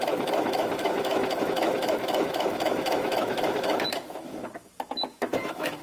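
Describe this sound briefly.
Brother Innov-is A65 sewing machine stitching a straight stitch through eight layers of folded denim with a jeans needle. It runs steadily and sews through without trouble.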